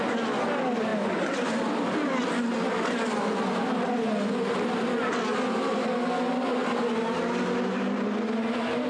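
A pack of IndyCar race cars with 2.2-litre twin-turbocharged V6 engines passing close by at speed on a restart. Many engine notes overlap, each sliding up and down in pitch as the cars go by and change gear.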